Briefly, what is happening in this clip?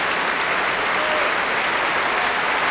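Concert audience and orchestra players applauding steadily.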